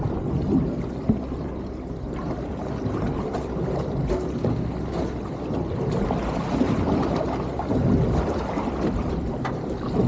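Wind buffeting the microphone and water slapping against a fishing boat's hull, a steady low rumble under a restless, uneven wash of noise.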